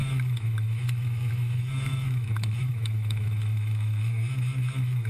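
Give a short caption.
Small engine of a radio-controlled car running up close to an onboard camera, mostly a steady drone.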